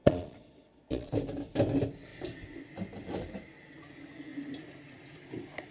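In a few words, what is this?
kitchen tap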